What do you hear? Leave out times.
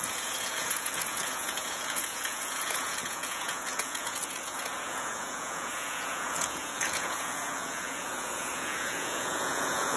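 Shark handheld vacuum running steadily while sucking up shredded paper, seeds and coins from a carpet, with a few clicks as bits of debris rattle into it.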